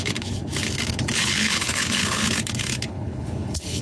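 A tight, fully inflated latex twisting balloon rubbing and scraping against fingers as it is twisted, with a few small clicks.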